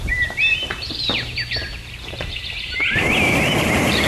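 Birds chirping in a forest soundscape, short rising and falling whistled notes one after another. About three seconds in, a steady rushing hiss comes in under the birdsong.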